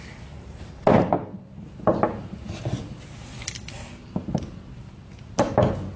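Sharp knocks and clacks of broken plaster mould pieces and steel locking pliers on a wooden workbench, as a cast lead cone former is freed and gripped. The loudest knock comes about half a second in, and a quick double knock comes near the end.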